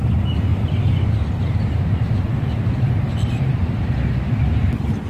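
Steady low outdoor rumble with faint bird chirps over it, a few of them in the first half.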